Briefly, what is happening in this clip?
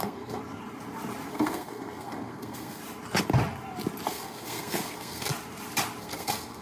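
Hard crab-leg shells knocking against a stainless steel stock pot as they are dropped in: a scatter of short clicks and knocks.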